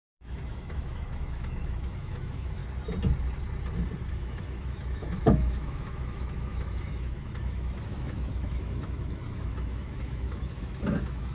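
Silent at first, then the steady low rumble of a car and traffic heard from inside a car's cabin, with a few short dull thumps, the loudest about five and a half seconds in and two more near the end.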